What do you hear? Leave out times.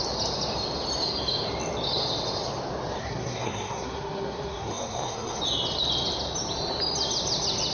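Small birds chirping and calling over a steady outdoor hiss.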